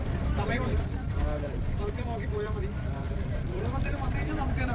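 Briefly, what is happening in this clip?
Road and engine noise inside a moving car, a steady low rumble.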